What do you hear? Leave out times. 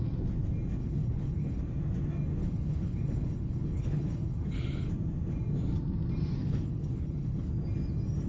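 Diesel locomotive running steadily as the train rolls, heard from inside the cab as a continuous heavy low rumble.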